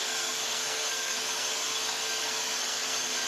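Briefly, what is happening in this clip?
DeWalt 611 trim router on a LowRider 2 CNC running steadily as its single-flute 1/8-inch bit takes a full-depth 10.4 mm finishing skim cut through HDPE at a slow 8 mm/s feed. A steady whine sits over a dense hiss throughout.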